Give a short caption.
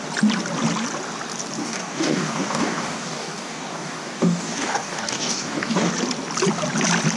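Canoe paddle strokes through river water: repeated dips, pulls and drips, with the moving water around the canoe.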